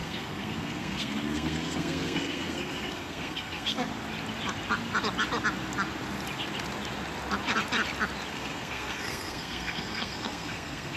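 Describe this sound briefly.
A flock of mallards and white domestic ducks quacking while they feed at the water's edge.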